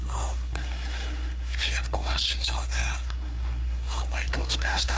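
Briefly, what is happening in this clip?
Low whispering and soft murmured voices with many small clicks and rustles, over a steady low hum.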